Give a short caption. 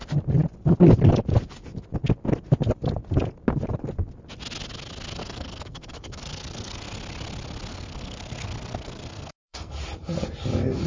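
Wet aluminium cylinder head of a Kawasaki FH721D being handled and wiped down with a paper shop towel.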